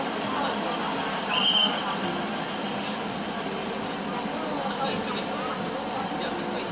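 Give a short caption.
Train rolling slowly out of a station, heard from inside the carriage at an open door: a steady running rumble of engine and wheels on rail.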